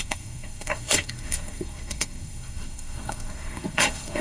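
Light plastic clicks and taps of hands working small stamping tools: a mini ink cube handled over the stamp, with one sharp snap about a second in, then a few knocks near the end as the clear door of a stamp-positioning tool is brought down and pressed onto the card.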